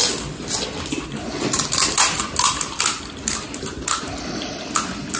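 Crisp hollow puri shells for gupchup (pani puri) being cracked open with the fingers and stuffed with masala: irregular sharp cracks and clicks, about two a second, with a cluster about two seconds in.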